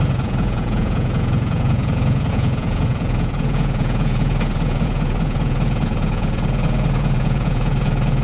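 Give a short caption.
Fiat 70-66 tractor's four-cylinder diesel engine running steadily at working revs while mowing, heard from inside the cab.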